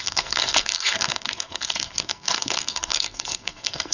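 Foil wrapper of a Pokémon TCG booster pack crinkling and tearing as it is opened by hand, a dense, irregular run of crackles.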